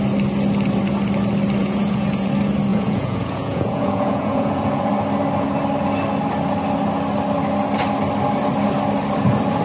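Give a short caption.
Stick (arc) welding on a steel frame: the continuous crackle and hiss of the electrode arc, starting and stopping between welds, over a steady low hum.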